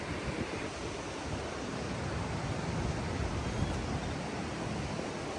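Ocean waves breaking and washing up the shore: a steady rushing noise that swells a little about halfway through.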